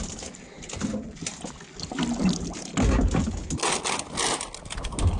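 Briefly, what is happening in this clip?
Water splashing and sloshing in a run of irregular splashes.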